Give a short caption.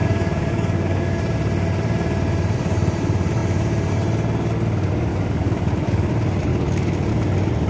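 Small garden tractor engine running steadily under load while the tractor pulls on a chain hitched to a plow.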